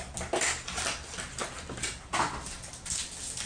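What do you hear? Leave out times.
Trading-card pack wrappers crinkling and being torn open.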